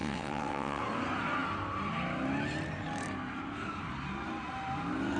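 Engine revving up and down, with tyres squealing as the vehicle slides around on the pavement; the revs climb again near the end.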